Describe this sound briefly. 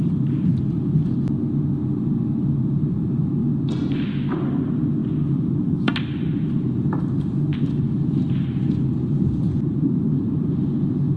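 Snooker balls and cue.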